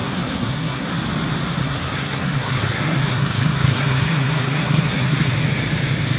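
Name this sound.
ambient noise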